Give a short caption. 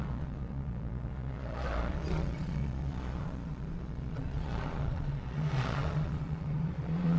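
Car driving in traffic, heard from inside the cabin.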